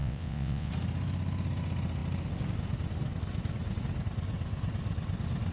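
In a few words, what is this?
motorcycle engine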